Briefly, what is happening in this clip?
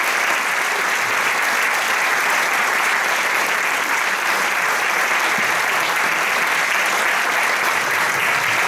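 A large seated audience applauding steadily and loudly, a dense, even clatter of many hands.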